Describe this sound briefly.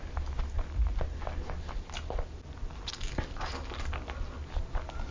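Close-miked chewing of masala-coated boiled eggs.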